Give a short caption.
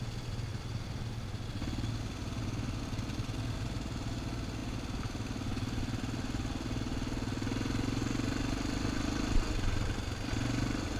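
Quad bike (ATV) engine running while riding a dirt trail, its revs rising and falling, with the machine rattling over the ground.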